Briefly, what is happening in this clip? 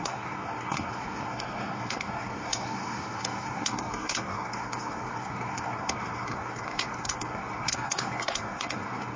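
A canvas painting on its wooden stretcher frame burning: fire crackling, with sharp, irregular pops over a steady hiss.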